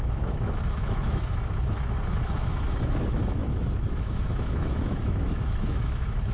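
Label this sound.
truck engine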